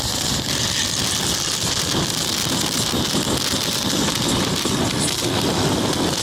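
Steady rush of wind and road noise buffeting a phone's microphone inside a car travelling at highway speed, heaviest in the low range, with no clear engine note.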